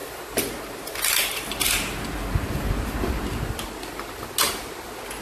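About five sharp clicks and snaps at irregular intervals as small LED modules and their wiring are handled, pressed onto a metal panel and worked with small pliers.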